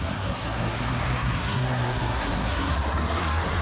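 Road traffic at a city intersection: car engines running as cars wait and pull through, a steady low hum with no sudden events.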